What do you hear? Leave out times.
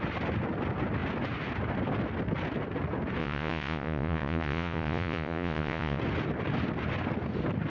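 Steady wind rushing over the microphone of a moving motorbike, loud and even throughout.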